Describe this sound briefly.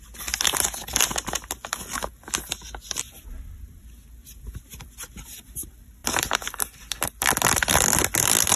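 A foil blind-box bag crinkling and rustling in gloved hands.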